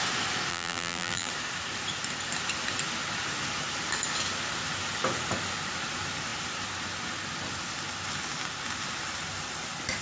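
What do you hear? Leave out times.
Broccoli, carrots and red chili sizzling steadily in a hot stainless steel pan as oyster sauce is added, with a few light knocks against the pan.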